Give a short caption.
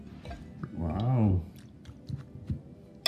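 Spoon and glass mixing bowl clinking against each other and the clay pot as raw anchovies are scooped and tipped in.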